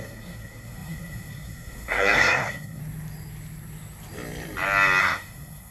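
Cattle mooing: two drawn-out calls, one about one and a half seconds in and a longer one about four and a half seconds in.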